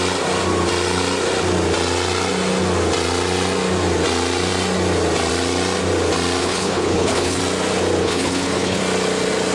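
Loud engine sound, revving up and easing off in a repeating cycle about once a second, then settling into a steady drone near the end.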